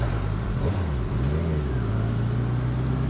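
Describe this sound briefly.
Kawasaki Z1000SX (Ninja 1000) inline-four engine running at town speeds, its pitch rising and falling several times with throttle and gear changes.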